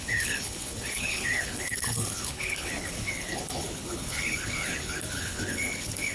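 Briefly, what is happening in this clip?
Birds chirping faintly in open country, with many short repeated calls.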